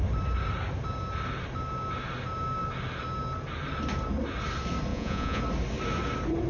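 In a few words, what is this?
backup alarm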